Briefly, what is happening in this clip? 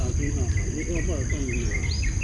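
Two otters calling rapidly.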